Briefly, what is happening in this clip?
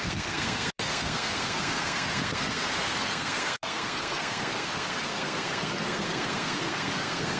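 Hailstorm: rain and hail falling steadily on the trees and grass, a dense even hiss.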